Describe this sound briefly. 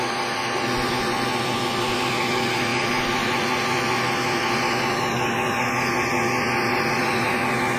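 xTool S1 20W laser engraver running as it engraves text into a wooden plaque: a steady rush of air noise with a hum of several steady tones.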